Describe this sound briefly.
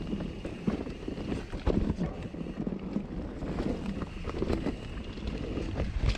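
Mountain bike disc brakes squealing: a high, steady whistle that comes and goes several times under braking.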